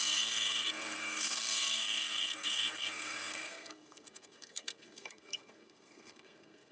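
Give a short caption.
A gouge cutting the inside of a dry spalted maple bowl spinning on a wood lathe: three long passes of shaving and scraping over the lathe's steady hum, with short pauses between.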